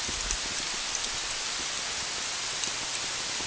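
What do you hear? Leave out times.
Kindling and charcoal fire crackling faintly, with sparse sharp pops and ticks.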